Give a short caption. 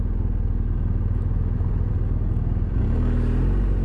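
BMW R1250 GS Adventure's boxer-twin engine running as the motorcycle rides along.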